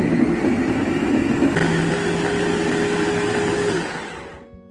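Electric mini food chopper running at full speed, its blades grinding chopped spice ingredients until fine. The motor's steady hum winds down and stops at about three and a half seconds in.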